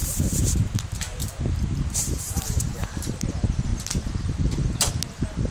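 Wind buffeting the phone microphone in an irregular low rumble, with scattered sharp clicks of metal climbing hardware on the rope.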